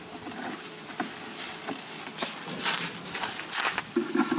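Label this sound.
insect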